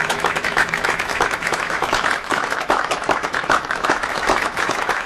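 A crowd clapping: steady applause made of many hands.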